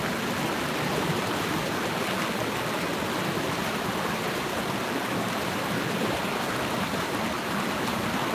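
Shallow rocky stream rushing and splashing over and between boulders, a steady rush of water close by.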